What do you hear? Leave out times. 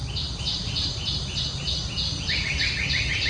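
Insects calling.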